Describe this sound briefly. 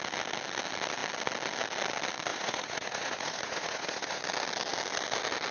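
Cocktail-type ground fountain firework spraying sparks: a steady, fairly loud hiss thick with rapid crackling pops.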